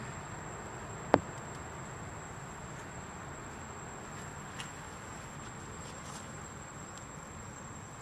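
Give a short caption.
Steady high-pitched insect drone over a low outdoor hiss, with a few sharp clicks.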